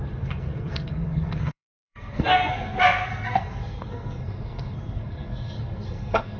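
Three short, loud animal calls in quick succession, a little over one and a half seconds in, just after the sound drops out for a moment.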